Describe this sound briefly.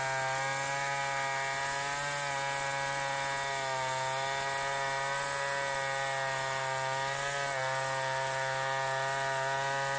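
Stihl 070 two-stroke chainsaw held at full throttle while freehand ripping a log lengthwise into planks. Its engine tone is steady, with the pitch dipping briefly now and then.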